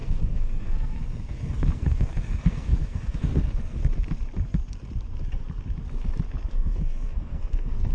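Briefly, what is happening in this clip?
Mountain bike running fast over rough dirt singletrack: wind buffets the microphone over a steady rumble of tyres on dirt and a constant stream of small knocks and rattles from the bike.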